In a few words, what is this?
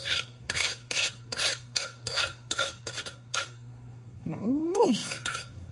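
spoon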